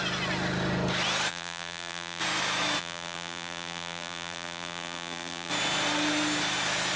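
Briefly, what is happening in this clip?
Electric belt sander running on a rough-sawn timber board, sanding it back: a steady motor whine over the sanding, which swells and fades as the sander is worked along the board.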